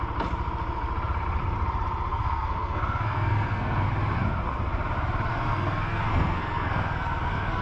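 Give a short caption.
Honda CG Fan 150 motorcycle on the move, its single-cylinder engine running steadily under continuous road and wind noise.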